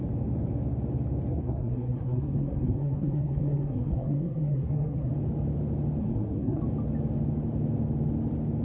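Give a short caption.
Heavy truck's diesel engine and road noise heard from inside the cab while driving, a steady drone.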